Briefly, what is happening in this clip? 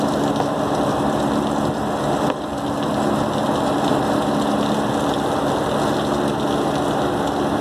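Steady machine hum under the hiss of a water jet washing the condenser coils of an air-cooled chiller.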